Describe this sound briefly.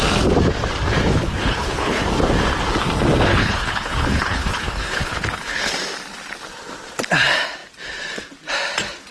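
Wind rushing over the camera microphone, with tyre and trail rumble from a hardtail mountain bike riding downhill at speed.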